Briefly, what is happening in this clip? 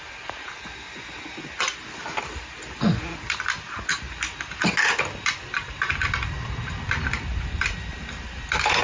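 Irregular plastic clicks and clatters from a toy wheel loader and a plastic toy screwdriver being handled, with the loader knocked and set down.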